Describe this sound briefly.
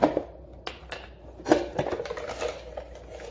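Irregular clicks, taps and knocks of plastic food containers and packaging being handled and set down on a kitchen countertop.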